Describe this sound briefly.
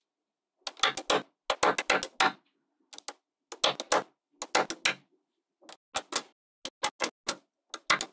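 Small magnetic balls clicking together as pieces made of them are set onto a magnetic-ball wall.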